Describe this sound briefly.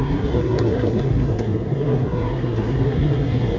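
Car driving on a paved road, heard from inside the cabin.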